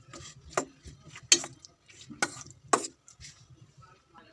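Metal spoon stirring marinated chicken and vegetables in a stainless steel bowl, with several sharp clinks of the spoon against the bowl, the loudest about a second in.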